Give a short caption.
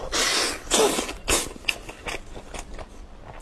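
Close-miked eating sounds of a man biting and chewing meat off glazed pork rib bones: irregular clicks and smacks of the mouth, with several longer noisy stretches as he works the meat from the bone.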